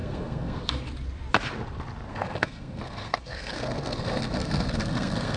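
Skateboard dropping in off a quarter pipe and rolling across rough asphalt: two sharp clacks of the board about a second and a second in, a few lighter knocks after, then the wheels' rolling noise growing louder as the board comes closer.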